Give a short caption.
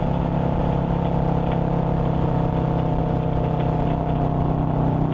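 Yamaha V-Star 650's air-cooled V-twin running steadily at cruising speed, engine pitch holding level, heard from the rider's seat with road and wind noise.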